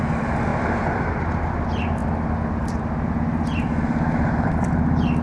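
A motor vehicle engine running steadily, a low hum over a rumble of traffic-like noise. Over it, a small bird gives a short, high, falling chirp every second or two.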